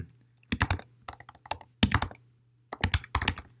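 Typing on a computer keyboard: quick runs of keystrokes in four short groups with brief pauses between.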